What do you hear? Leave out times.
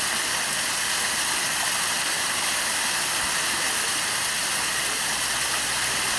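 Artificial rock waterfall: water pouring in thin sheets over stone ledges and splashing into a shallow pool, a steady, even rush of falling water.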